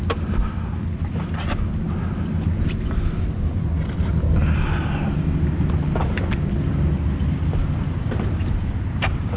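Steady low rumble of wind and bicycle riding noise on an action camera's microphone, with scattered light clicks and taps and a brief brighter rustle about halfway through, as a gloved hand picks a piece of wire off the concrete.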